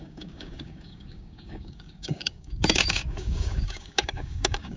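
Small clicks, knocks and light metallic clinks from gear being handled in a boat, with a louder clattering rattle about three seconds in, over a low rumble.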